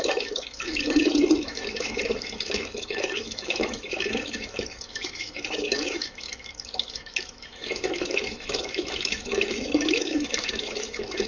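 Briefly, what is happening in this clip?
A person urinating into the water of a toilet bowl.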